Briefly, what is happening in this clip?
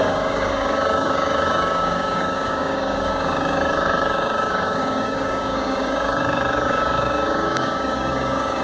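Opened air-conditioner indoor unit running.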